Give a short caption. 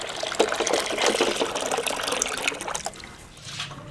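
A thick stream of custard-thickened milk poured from height into a steel bowl, splashing and frothing steadily.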